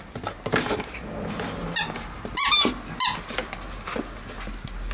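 Yellow squeaky toy chicken squeaking under a Chihuahua's bite: a few short, high squeaks about two to three seconds in, the middle one the longest.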